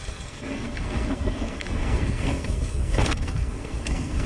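Wind buffeting the action camera's microphone and tyres rumbling over a dirt trail as a hardtail mountain bike descends, growing louder as it picks up speed, with a sharp knock about three seconds in.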